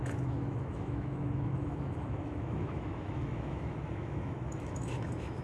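Foghorn sounding a long, low, steady note that fades out about halfway, over a steady low rumble of background noise.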